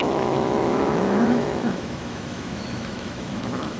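Persian kitten purring, with a couple of short rising vocal sounds in the first two seconds, after which it goes on more quietly.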